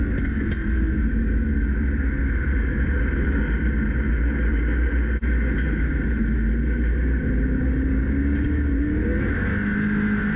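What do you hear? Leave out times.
Grand National race car's engine heard from inside the cockpit, running hard at racing speed.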